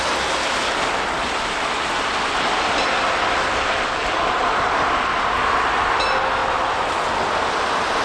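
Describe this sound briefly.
DR class 52 2-10-0 steam locomotive 52 8154 pulling a passenger train past, a loud steady noise of the running engine and train.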